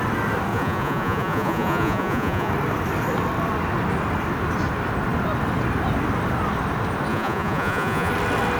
Han river, Banpo Hangang Park, People talking, Riding Bicycle
반포한강공원, 사람들, 자전거